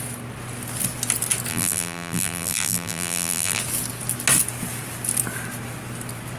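Costume jewelry being handled: a scatter of small clinks and clicks, the sharpest about four and a half seconds in, over a faint steady electrical hum.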